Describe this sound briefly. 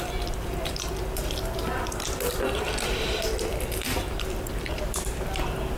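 Close-miked chewing of a mouthful of rice and curry eaten by hand, with wet mouth clicks and smacks.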